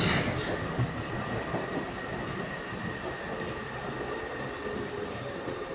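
Taipei Metro train heard from inside the passenger car: a steady running rumble with a faint high whine, easing off in loudness as the train slows into a station.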